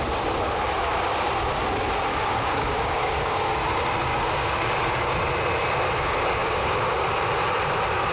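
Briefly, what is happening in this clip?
Boeing 737-800's CFM56-7B jet engines at taxi power as the airliner rolls past, a loud steady jet whine and rush.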